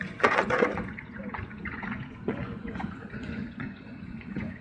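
Puris deep-frying in hot oil in a large iron kadhai, a steady sizzle, with two brief louder bursts about half a second in and near the end.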